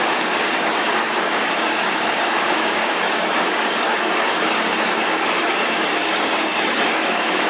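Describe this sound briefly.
Hydraulic rock drills of a tunnel drilling jumbo drilling into the rock face: a loud, steady, dense noise without let-up.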